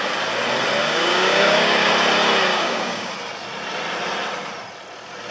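Toyota Land Cruiser 100-series engine revving hard while the SUV is stuck at the foot of a muddy bank, its wheels slipping in the mud. The engine note rises to a peak about one and a half seconds in and falls away, then swells twice more, less strongly.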